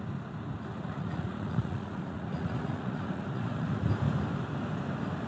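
D13E diesel locomotive hauling a loaded ballast train, a steady low engine and running rumble that grows slowly louder as the train approaches.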